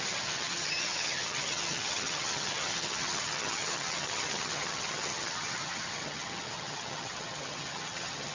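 Model trains running on the O-scale layout's track: a steady rushing rumble of wheels on rail.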